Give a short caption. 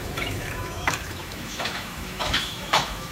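A drink poured from a bottle into a glass tumbler.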